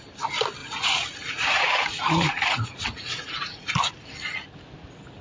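Macaque biting and chewing fruit: a run of crunching and tearing sounds with sharp clicks over about four seconds.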